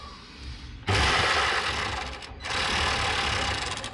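Cordless power driver with a socket extension running in two bursts of about a second and a half each, with a short pause between, loosening the bolt on a heat pump's capacitor bracket.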